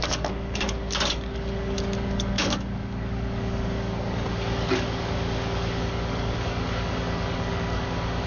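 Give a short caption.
Rollback tow truck running steadily during offloading, a constant mechanical drone.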